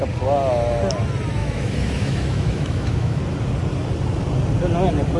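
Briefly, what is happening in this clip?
People talking in short bursts over a steady low outdoor rumble.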